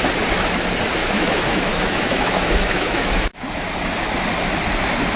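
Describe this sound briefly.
Stream water running with a steady rushing sound.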